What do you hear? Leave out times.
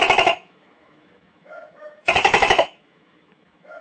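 Tokay gecko calling.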